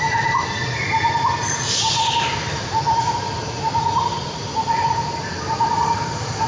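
A bird calling a long run of short notes at one unchanging pitch, about one and a half notes a second, over forest background noise. A brief hiss cuts in about one and a half seconds in.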